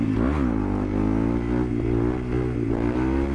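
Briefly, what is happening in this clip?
Honda CRF dual-sport's single-cylinder engine under way, revving up and falling back several times as the rider throttles and shifts.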